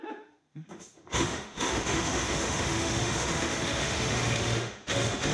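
Handheld power tool working on the makeshift metal bumper, running in one long burst of about three and a half seconds, stopping for a moment, then starting again near the end.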